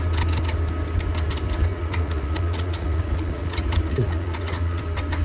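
A hand tap being turned in a tap wrench to cut threads in drilled holes in a lathe carriage: light, irregular metallic clicks, several a second, over a steady low hum.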